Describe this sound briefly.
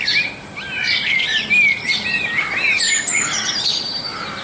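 Small garden songbirds faintly twittering and chirping: a busy, continuous run of short high notes and quick gliding calls.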